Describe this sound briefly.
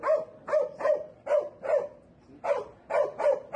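Police drug-detection dog barking.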